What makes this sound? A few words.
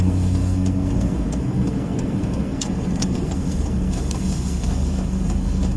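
SUV engine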